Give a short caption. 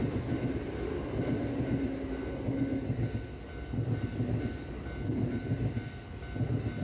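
A ten-car Kintetsu electric train (8400 series and 9020 series units coupled) passing close by at a level crossing.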